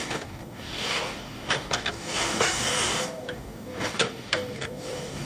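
Coaxial cable being pulled through gloved hands and dragged against a stucco wall: several scraping pulls, the longest about two seconds in, with a few sharp clicks of handling.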